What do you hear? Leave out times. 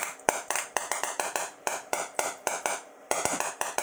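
Capacitor-discharge sparks of a DIY EDM machine cracking between a stationary silicon bronze electrode and a grade 8 steel bolt under tap water.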